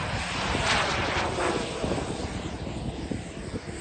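Turbine engine of a 1:4-scale F-16 model jet in flight, a steady rushing jet sound with a whine that falls in pitch about a second in as it passes. A short knock right at the start.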